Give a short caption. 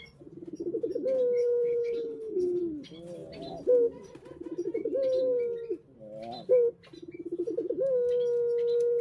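Ringneck (Barbary) doves cooing over and over.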